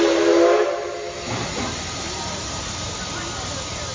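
A steam locomotive's whistle blows loudly until about a second in, then the steady hiss of steam from the D51 200 steam locomotive as it pulls slowly out of the platform.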